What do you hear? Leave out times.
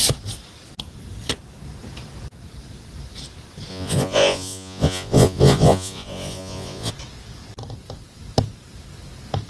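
Paper stickers and labels being handled close up: irregular rustling, peeling and light tapping with scattered sharp clicks, in clusters with short pauses between.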